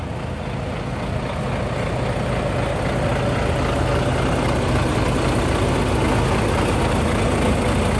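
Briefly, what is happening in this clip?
Volvo semi tractor's diesel engine running at idle, a steady hum.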